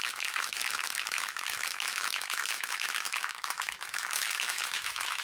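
Rust-Oleum Turbo spray paint cans being shaken hard, their mixing balls rattling in a fast, steady clatter to mix the paint before spraying.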